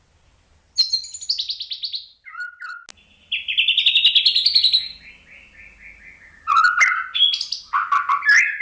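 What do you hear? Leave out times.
White-rumped shama singing loudly in separate phrases of falling, bending whistles.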